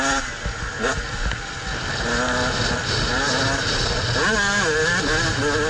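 125 cc motocross bike engine revving under load as it is ridden, the pitch climbing with each throttle opening, just after the start and again about a second in, and swinging up and down around the middle. A steady low rumble of wind and track noise runs underneath.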